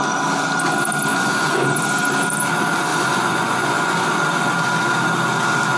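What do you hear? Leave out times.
Milling machine running with an end mill cutting metal.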